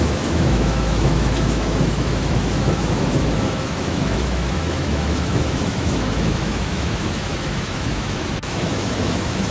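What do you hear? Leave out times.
Steady rain with rolling thunder.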